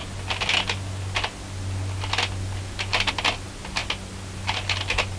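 Shengshou Pyraminx being turned quickly by hand, its plastic pieces clicking in irregular quick clusters as the layers snap into place, which the owner puts down to its ball-bearing mechanism.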